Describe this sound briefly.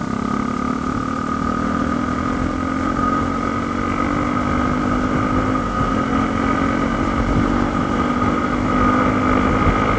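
Yamaha M-Slaz motorcycle's single-cylinder engine running under way.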